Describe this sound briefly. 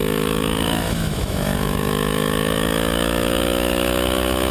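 Kawasaki Ninja 650R's parallel-twin engine at track speed.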